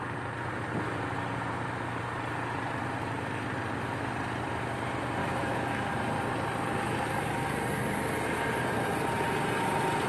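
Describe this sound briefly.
Helicopter approaching.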